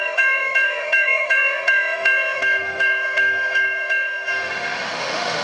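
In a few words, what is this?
crossing bell, train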